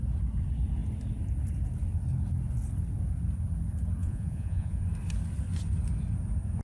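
Wind buffeting the microphone: a steady, loud low rumble that dips for a moment just before the end.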